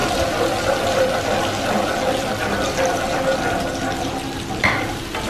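Fish-sauce and sugar sauce simmering and sizzling in a small frying pan as it comes to the boil, stirred with chopsticks. Two sharp clicks of the chopsticks against the pan, about five seconds in and again near the end.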